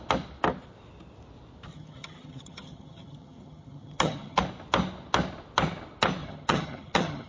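Claw hammer driving nails into pallet-wood boards: a quick run of about six blows, a pause of a few seconds, then about a dozen more blows at roughly three a second.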